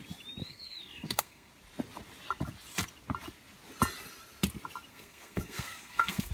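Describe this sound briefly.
Irregular footsteps and trekking-pole taps on a rocky mountain trail, with small clinks of gear and brushing of shrubs.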